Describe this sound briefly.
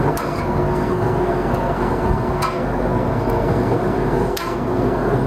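Fused clapton coil-winding machine running with a steady hum.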